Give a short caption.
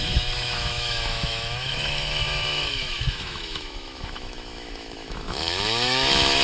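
Gas-powered ice auger's small engine running as it drills a hole through lake ice.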